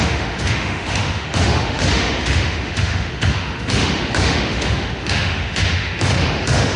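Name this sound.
marching footsteps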